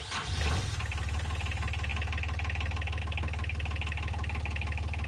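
A sailboat's inboard engine finishing its cranking and catching under half a second in, then idling steadily with a rapid, even clatter.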